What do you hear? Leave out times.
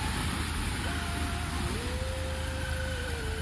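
An SUV driving through deep floodwater, a continuous rush of splashing water over a low engine rumble.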